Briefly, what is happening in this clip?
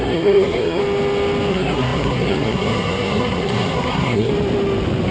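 Stohr WF-1 sports racer's engine at racing speed.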